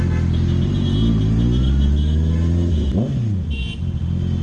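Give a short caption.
Honda CBR650R inline-four with an aftermarket Ixil L60 full-system exhaust, running at low speed in stop-and-go traffic. Several throttle blips make the engine note rise and fall.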